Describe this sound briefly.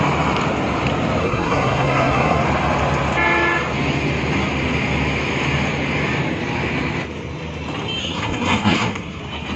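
Heavy diesel construction machinery running: the engines of a SANY crawler excavator and a Shantui SL50W-2 wheel loader drone steadily while they work, with scattered knocks and clanks.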